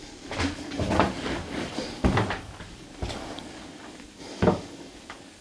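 A string of irregular knocks and clunks, about seven in all, the loudest a little before the end, like hard objects or wooden parts being bumped and handled in a small room.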